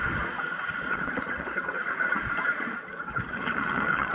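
Underwater ambience recorded on a reef dive: a steady hiss with many small scattered crackles and pops.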